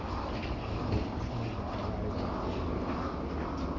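Wheeled suitcases rolling and feet walking on the ribbed floor of an airport jet bridge, a steady rumble with light ticking, over a murmur of passengers.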